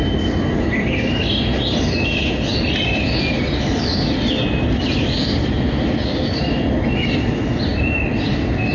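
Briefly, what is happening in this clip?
Outdoor background ambience: a steady low noise with birds chirping now and then.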